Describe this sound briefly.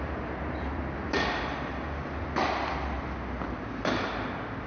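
Tennis rally.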